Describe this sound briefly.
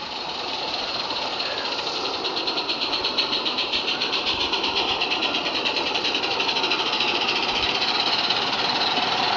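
Garden-scale model train running along its track, a steady clattering rumble.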